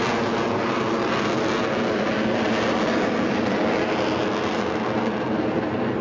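Avro Vulcan bomber's four Rolls-Royce Olympus turbojets running in a loud, steady jet roar as it banks overhead in a display turn.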